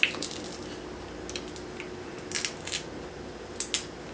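Scattered small clicks and wet crackles from eating snow crab legs: shell pieces handled and crab meat chewed, a few sharp ticks at a time.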